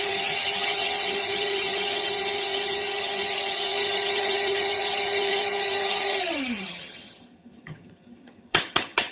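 Electric blade coffee grinder running steadily, grinding coffee beans with a motor whine and a gritty hiss. About six seconds in it is switched off and the pitch falls as the blades spin down. A few short knocks follow near the end.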